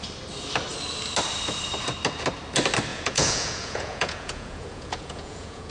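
Irregular sharp clicks and taps from a hand working at the trim of a car's instrument gauge, thickest in the middle, then thinning out to a few single clicks.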